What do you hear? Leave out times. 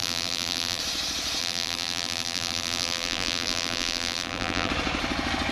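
Stationary single-cylinder diesel engine running steadily, belt-driving a circular saw blade that rips lengthwise through a coconut-palm log. The tone shifts several times as the blade works through the wood.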